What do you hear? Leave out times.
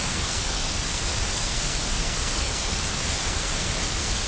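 Steady white noise: an even, unchanging rush with no other sounds.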